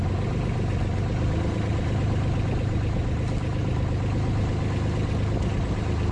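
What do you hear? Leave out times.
Engine of a motorized bangka running steadily under way.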